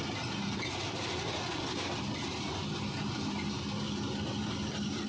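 Ashok Leyland 14-tyre truck driving at road speed, heard from inside the cab: a steady engine drone under road and cab noise, with a single knock about half a second in.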